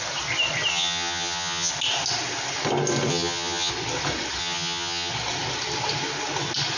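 Roll samosas deep-frying on a low flame in a kadhai of oil: a steady sizzle with scattered pops and crackles. About two and a half seconds in, a louder stir as a slotted metal spoon goes into the oil and turns them.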